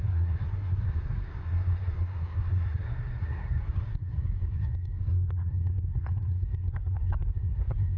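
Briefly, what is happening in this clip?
ATV (quad bike) engine running steadily while riding along a dirt road, with a heavy low wind rumble on the microphone.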